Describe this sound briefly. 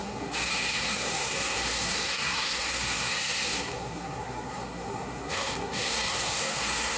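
Gravity-feed airbrush spraying black surfacer: a steady hiss that stops and starts again many times.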